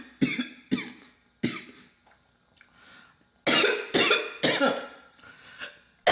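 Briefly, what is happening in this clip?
A woman coughing in three fits.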